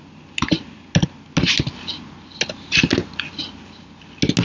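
Typing on a computer keyboard: sharp keystroke clicks in short bursts of a few keys, with pauses between them, as a terminal command is typed out.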